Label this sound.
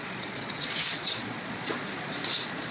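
dog claws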